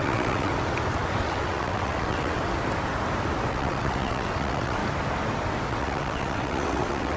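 Steady outdoor background noise in the woods: an even, low rush with no distinct events.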